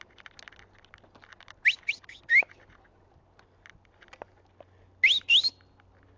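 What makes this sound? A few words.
whistling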